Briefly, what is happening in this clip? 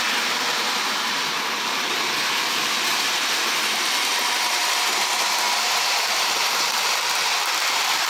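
Bachmann HO-scale model diesel locomotive running along the layout track.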